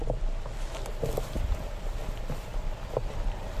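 Footsteps brushing through tall grass, with scattered short rustles and steps over a steady low rumble of wind on the microphone.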